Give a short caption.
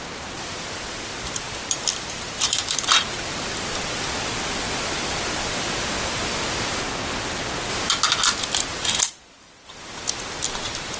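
Kenko macro extension tubes being handled and twisted together, their metal bayonet mounts clicking and scraping in three short clusters of clicks over a steady hiss.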